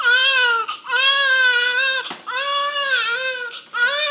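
Newborn baby crying: four long, high-pitched wails in a row with short pauses between.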